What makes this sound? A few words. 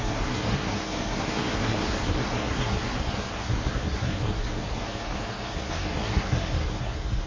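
ocean waves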